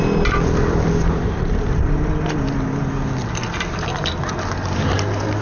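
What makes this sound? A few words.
motorcycle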